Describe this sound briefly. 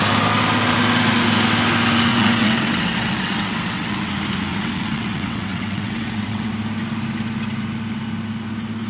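Diesel farm tractor engine working in a field while pulling a seed drill, under a steady rushing noise.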